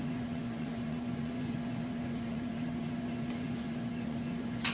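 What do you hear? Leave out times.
Steady electrical hum of the x-ray room equipment.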